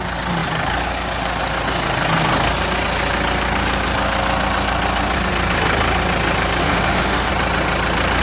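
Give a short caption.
Kubota tractor's diesel engine running.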